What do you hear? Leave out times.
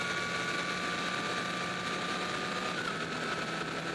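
Motorcycle engine running at road speed under a steady rush of wind and tyre noise.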